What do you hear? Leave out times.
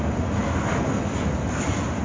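CN intermodal freight train's container well cars rolling past, a steady noise of steel wheels running on the rails.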